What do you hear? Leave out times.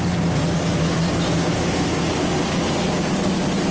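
A 600 hp small-block Chevrolet 427 V8 runs steadily on an engine dyno. It holds one speed without revving, and its pitch wavers only slightly.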